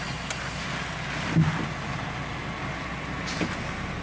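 Steady low hum of a car's engine idling, heard from inside the cabin, with one dull thump about one and a half seconds in.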